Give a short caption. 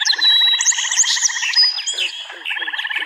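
Wetland frog chorus.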